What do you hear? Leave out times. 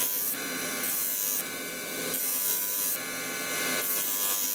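Electric motor spinning a sanding drum steadily.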